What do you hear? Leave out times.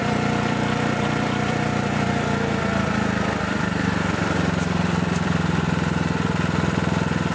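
Briggs & Stratton Q6500 inverter generator's 306cc overhead-valve four-stroke engine running steadily with its QuietPower (QPT) switch on, the engine speed turned down.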